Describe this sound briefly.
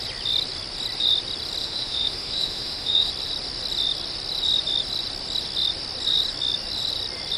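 Crickets chirping: a steady high trill with a regular rhythm of pulsing chirps layered over it, unbroken throughout.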